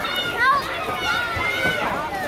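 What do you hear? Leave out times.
Several voices talking and calling out at a distance, overlapping.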